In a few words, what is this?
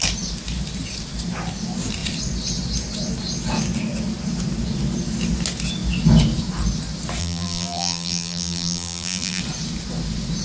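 TPMS sensor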